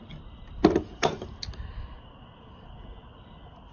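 Two short clicks from handling the parts of a field-stripped Smith & Wesson M&P 2.0 pistol, about a second in and close together, then only a faint steady background.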